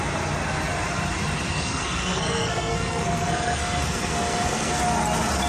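Steady low rumble of street traffic, with a few faint held tones above it.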